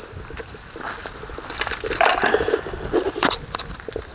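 A steady high insect trill, broken briefly near the start, with scattered crunches and knocks of footsteps on loose shale gravel. The loudest knock comes about two seconds in, and a short sharp click comes near the end.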